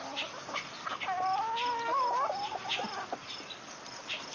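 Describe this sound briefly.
Domestic hens clucking in three bouts of soft, wavering calls while they scratch and peck in loose garden soil. Short scratchy clicks from their feet and beaks in the dirt fall between the calls.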